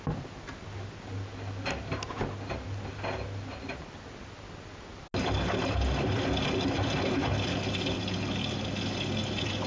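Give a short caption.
Miele W 435 front-loading washing machine taking in water, with foamy water in the drum: a sudden loud rush of water filling the machine.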